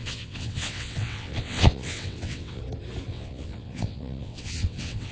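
Clothing rustle and handling noise with scattered light knocks as someone moves and kneels onto a yoga mat, the loudest knock about one and a half seconds in, over a low steady hum.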